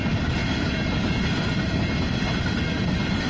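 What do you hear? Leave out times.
Coal hopper wagons of a long freight train rolling past close by: a steady low rumble of steel wheels on rail, with a constant high whine over it.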